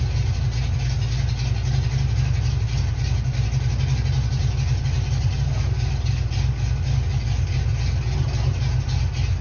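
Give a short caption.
Chevrolet small-block V8 with a new four-barrel carburetor idling steadily as it warms up on its first start in a long while.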